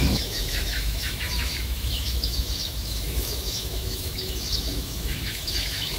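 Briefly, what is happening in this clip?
Small birds chirping in short, repeated calls over a low outdoor rumble. The background noise changes abruptly a few times.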